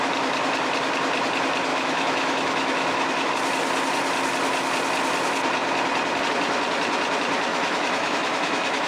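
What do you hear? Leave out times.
Air-jet weaving looms running at full speed: a loud, steady mechanical clatter with a rapid, even beat and a continuous hiss.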